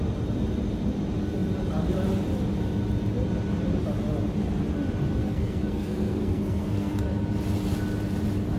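Supermarket background: a steady hum with faint voices in the distance, and a short rustle about seven and a half seconds in.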